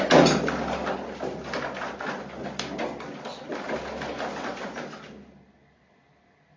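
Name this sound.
mouse trap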